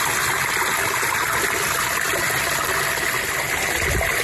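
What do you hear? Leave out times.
Water pouring from a stone spout into a shallow pool, splashing steadily.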